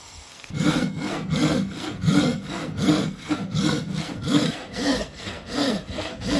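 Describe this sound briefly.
Thin-bladed wooden frame saw cutting a curve through a thick wooden board, rasping in quick, even up-and-down strokes.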